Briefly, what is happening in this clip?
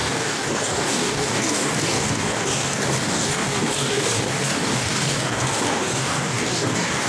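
Indoor swimming pool ambience: a steady wash of splashing and lapping water, with scattered small splashes.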